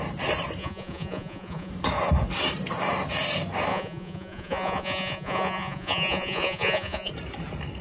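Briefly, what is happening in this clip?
Close-miked eating of spicy noodles and dumplings: slurping, chewing and noisy breaths in irregular bursts.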